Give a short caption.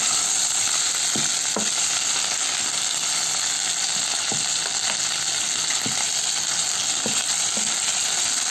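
Marinated pork strips frying in oil in a 2-litre marble-coated electric multi-purpose pot: a steady sizzling hiss with frequent small clicks and pops, while a wooden spatula turns the pieces.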